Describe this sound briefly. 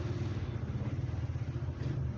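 A motor engine running steadily with a low, even drone.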